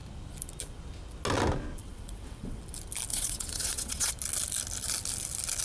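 Plastic wrapping on a slime tub being cut and torn open: a couple of small clicks, a short loud rip about one and a half seconds in, then continuous crinkling and crackling as the plastic is peeled off by hand.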